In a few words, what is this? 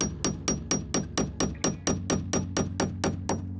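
hammer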